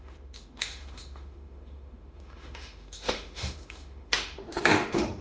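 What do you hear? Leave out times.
Metal hand tools and sockets clinking and rattling as they are picked up and set down on a hard surface, in irregular bursts with short pauses between.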